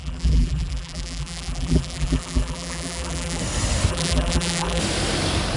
Soundscapes > Urban
Bus moving at 25 kmph
Bus moving at 25 miles per hour: Rusty sound of gravel on the road, revving engine, street background sound. Recorded with Samsung galaxy A33 voice recorder. The sound is not processed. Recorded on clear afternoon winter in the Tampere, Finland.
street, field-recording